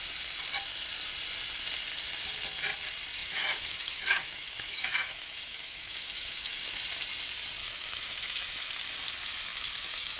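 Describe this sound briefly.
Beef steak frying in a hot cast iron grill pan, a steady sizzle.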